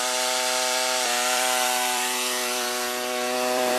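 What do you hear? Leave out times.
Allis-Chalmers 410 garden tractor engine running hard, driving a rear-mounted rototiller through soil.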